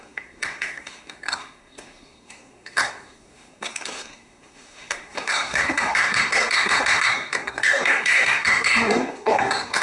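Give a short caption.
Teaspoon and glass clinking as sugar is spooned through a small funnel into small glass bottles packed in a crate.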